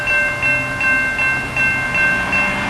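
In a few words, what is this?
crossing bell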